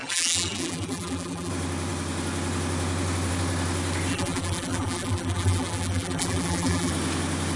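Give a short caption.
C3 Corvette V8 being started.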